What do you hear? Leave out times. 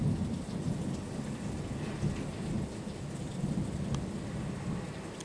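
Heavy rain pouring steadily.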